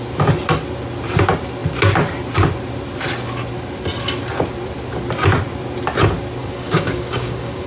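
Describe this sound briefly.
Knife chopping fresh parsley on a wooden cutting board.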